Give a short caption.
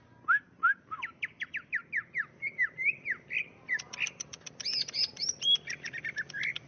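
Male cucak ijo (green leafbird) singing in full voice.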